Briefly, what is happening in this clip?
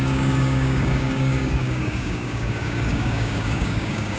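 Boat engine running at a steady drone, with the rush of water and wind around it.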